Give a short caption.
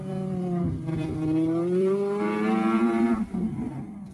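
2005 Arctic Cat Sabercat snowmobile's two-stroke engine under throttle.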